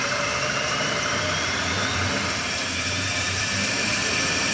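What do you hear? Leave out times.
Tormach CNC lathe running a facing pass on a gear held on an expanding mandrel.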